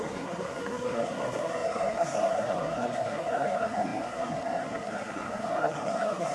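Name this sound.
tornado siren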